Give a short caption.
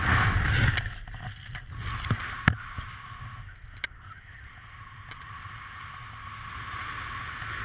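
Wind rushing over a helmet camera's microphone during a BASE jump.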